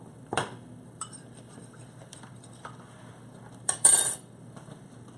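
Kitchen utensils and dishes clinking and knocking: a few separate sharp clicks, then a louder clatter about three and a half seconds in.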